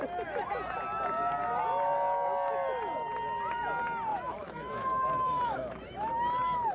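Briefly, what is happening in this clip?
Crowd of spectators cheering and shouting, many voices overlapping.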